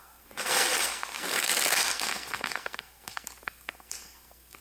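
Lay's Kettle Cooked potato chip bag crinkling as it is picked up and handled: dense crinkling for about two seconds, then a few scattered crackles.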